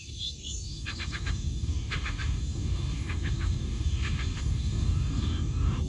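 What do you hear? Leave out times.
Low rushing rumble of the Space Shuttle orbiter gliding in on final approach, unpowered, growing steadily louder. Birds chirp and call in short clusters over it.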